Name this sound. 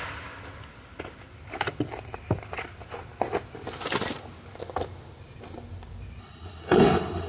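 splitting axe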